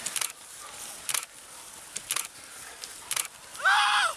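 Sharp handclaps about once a second, cheering on passing trail runners, with a loud held high-pitched call near the end.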